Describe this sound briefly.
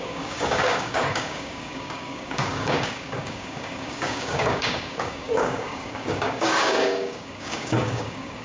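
Thin aluminium sheet panel being handled and set down on a steel workbench: a string of irregular knocks and clanks, some leaving the sheet ringing briefly.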